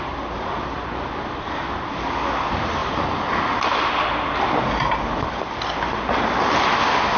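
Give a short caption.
Ice hockey skates scraping and carving the ice in a continuous hiss that swells and fades.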